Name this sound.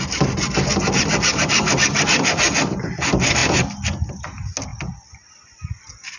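PVC pipe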